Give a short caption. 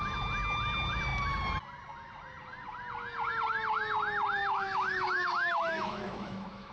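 Fire truck sirens from several responding trucks, a steady wail overlapped by a fast repeated yelp, over low engine and road rumble.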